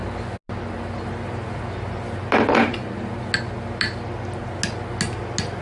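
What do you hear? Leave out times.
Tahini sauce being stirred in a glass bowl.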